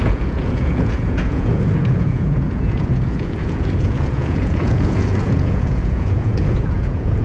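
Steady low rumble of the Catalina Flyer catamaran ferry's diesel engines idling at the dock.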